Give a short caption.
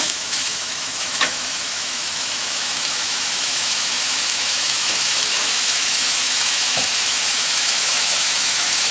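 Ground pork sizzling in a nonstick frying pan while a spatula stirs it, scraping and knocking against the pan in sharp clicks. Over the later part the stirring knocks stop and the sizzle runs on steadily, slowly getting louder.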